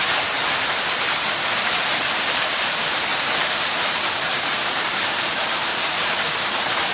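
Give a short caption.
Hailstorm.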